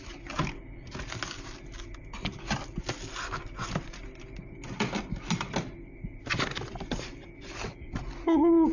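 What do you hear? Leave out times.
A cardboard package being cut and torn open by hand, with its packing crinkling, and irregular tearing, scraping and clattering throughout.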